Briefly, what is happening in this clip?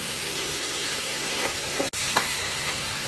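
Food sizzling steadily as it is stir-fried in a hot pan.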